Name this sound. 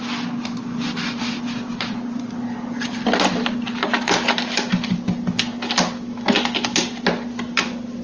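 clicks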